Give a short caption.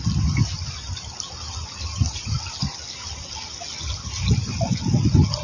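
Water trickling and splashing from a stone shell-shaped fountain spout into a shallow channel, a faint steady sound.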